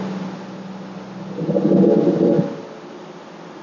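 A brief low hum or murmur from a person's voice, lasting about a second midway, over quiet room tone.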